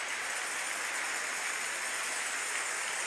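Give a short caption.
A congregation applauding.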